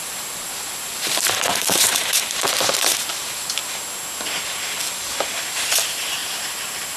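Ocellated skink scrabbling through loose sand against the plastic enclosure wall: a burst of scratchy rustling and sharp clicks from about one to two and a half seconds in, then a few faint ticks.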